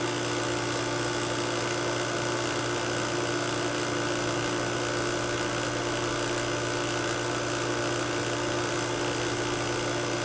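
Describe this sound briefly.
Refrigeration vacuum pump starting up and running with a steady, even hum, pulling fresh oil from a cup through a hose into a sealed fridge compressor.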